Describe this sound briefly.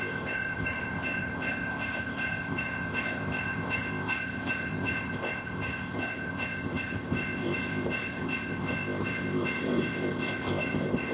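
A long double-stack intermodal container train rolling past, with a steady rumble and clatter of its wheels on the rails.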